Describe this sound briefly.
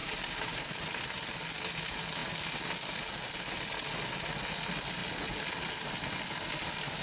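Dry-aged rump steak sizzling on the grate of a high-heat electric tabletop grill, a steady even hiss.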